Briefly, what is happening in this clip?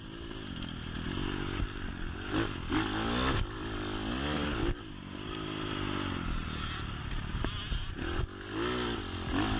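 BHR 300 R dirt bike engine revving up and dropping back again and again as the bike is ridden hard round a motocross track, its pitch climbing in repeated sweeps, with short knocks in between.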